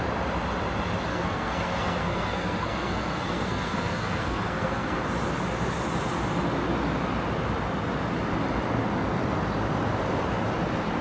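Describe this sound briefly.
Steady distant city road traffic: a continuous wash of car and bus engines and tyres from the streets below, with no single vehicle standing out.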